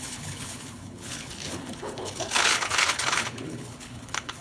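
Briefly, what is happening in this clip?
Plastic shopping bag and foil packets of gumballs rustling and crinkling in several bursts.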